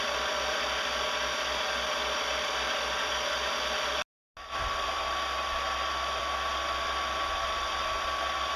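Benchtop milling machine's spindle running steadily during its break-in procedure: a continuous whir. It cuts out for an instant about halfway, then runs on with a steady high whine added.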